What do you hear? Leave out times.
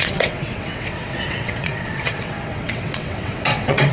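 Kitchen scissors snipping at the sealed lid of a clear plastic deli container, heard as a few sharp, separate clicks with fainter ticks between them as the stiff plastic tub is handled.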